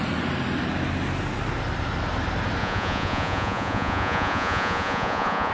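A vehicle engine idling steadily under a constant hiss of background noise.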